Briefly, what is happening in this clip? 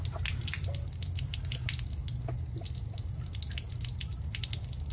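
Water spattering and dripping from an RV water heater's opened pressure relief valve as the tank's pressure is let off, in many irregular drips.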